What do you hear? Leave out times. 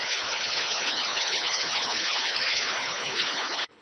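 Water running steadily from a tap into a bathtub.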